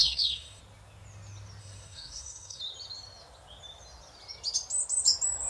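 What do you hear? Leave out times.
Garden songbirds singing several loud bursts of high, rapid phrases, with quieter chirps between them.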